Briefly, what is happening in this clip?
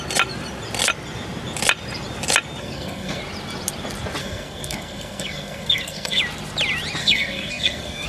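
A kitchen knife chopping red onion on a wooden chopping board.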